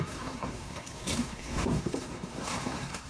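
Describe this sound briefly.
Cardboard mystery box being opened and its packaging handled: scattered rustles and sharp crackles.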